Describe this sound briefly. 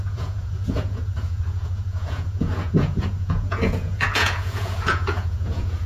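Scratching and rustling of carpet being worked by hand at a seam, as a carpet seam iron is pushed along hot-melt seam tape and the two carpet edges are rubbed and pressed together.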